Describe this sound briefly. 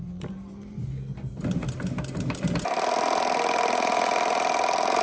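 Industrial twin-needle sewing machine stitching grosgrain binding onto a fabric seam. It runs in several bursts that stop and start as the fabric is guided.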